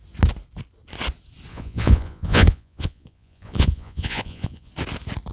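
Silk shirt fabric rustling and rubbing against a clip-on microphone as the shirt is pulled on and settled, heard as a string of uneven crackling scrapes, the sharpest about a second and two and a half seconds in.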